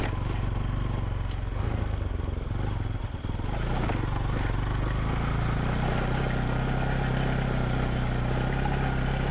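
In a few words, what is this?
motorcycle engine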